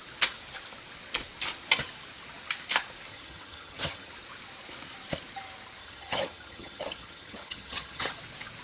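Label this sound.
hoe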